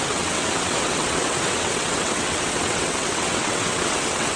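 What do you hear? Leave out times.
Tall, narrow waterfall plunging down a rock cliff into a plunge pool: a steady, unbroken rush of falling water.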